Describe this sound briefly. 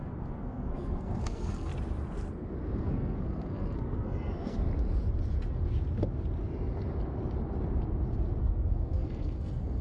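Steady low rumble with wind on the microphone, and a few short splashes and clicks as a hooked black drum is played up to the surface beside the kayak.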